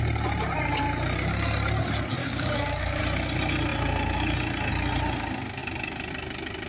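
Mahindra Yuvo 475 DI tractor's diesel engine idling with a steady low hum, a little fainter for a couple of seconds near the end.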